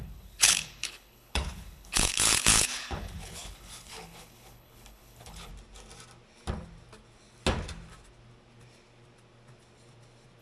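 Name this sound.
chop saw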